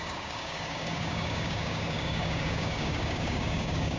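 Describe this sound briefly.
Fire trucks' diesel engines running as they pull up and stop.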